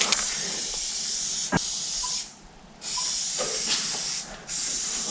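Aerosol spray-paint can hissing as it sprays paint onto a concrete wall, in several long bursts of a second or more with short breaks between them, and one sharp click about a second in.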